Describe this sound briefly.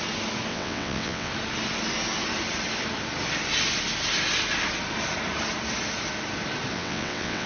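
Compressed air hissing from a blow gun on a coiled air hose.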